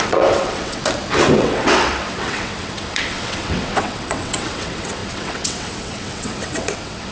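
Hand work on an engine: a few sharp metal clicks and clinks from a worm-drive hose clip and tool, with short rubbing and scuffing as a rubber hose is worked off its fitting.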